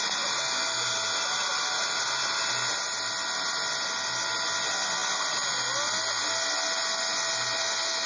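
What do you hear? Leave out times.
Milling machine spindle running as an end mill cuts slots into a Delrin (acetal copolymer) plate: a steady machine whine and hiss, with a higher tone that comes and goes as the cutter works.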